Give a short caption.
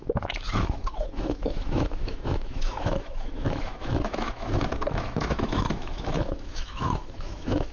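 Person biting and crunching deep-freezer frost: a continuous, dense run of crisp crunches with no pause.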